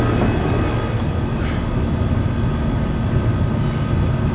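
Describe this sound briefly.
Steady low mechanical hum.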